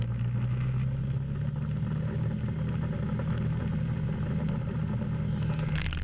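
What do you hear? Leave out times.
ATV engine running steadily as the four-wheeler is ridden.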